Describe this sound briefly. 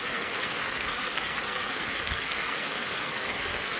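Water from a hose pouring into a pond, a steady rushing splash.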